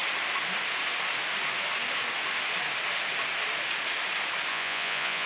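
Steady, even hiss of heavy rain.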